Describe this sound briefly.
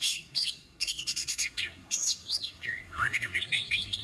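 Many caged songbirds calling at once: a dense, overlapping chorus of chirps, whistled sweeps and harsh squawks.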